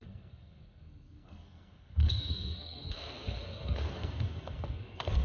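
Badminton doubles play on a wooden indoor court: repeated low thuds of players' shoes landing and stepping on the floor, with racket hits on the shuttlecock and players' voices. The sound gets suddenly louder about two seconds in, and a steady high-pitched whine comes in along with it.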